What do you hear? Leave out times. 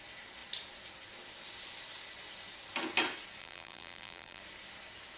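Hot oil sizzling steadily in a wok as a batch of tempeh balls deep-fries. A few sharp knocks of a metal utensil on the wok sound over it.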